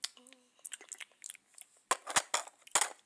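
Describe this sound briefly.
Irregular crackling, clicking and crinkling from dolls and plastic-wrapped toy food being handled close to the microphone.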